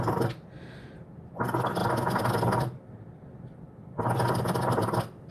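Shisha (hookah) water bubbling as smoke is drawn through the hose: three pulls of about a second each, roughly two seconds apart, with a short fourth burst near the end.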